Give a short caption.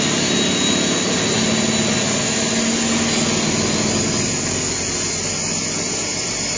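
MS Bead Mill 1L type B, a horizontal laboratory bead mill, running with a steady motor hum and a high hiss.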